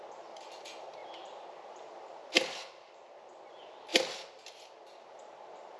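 Nails being driven into wooden roof trusses: two sharp bangs about a second and a half apart, each ringing briefly.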